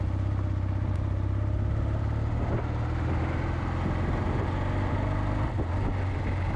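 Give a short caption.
1996 Honda CD125T Benly's small parallel-twin four-stroke engine running while being ridden, its pitch rising and falling repeatedly as the throttle is opened and closed.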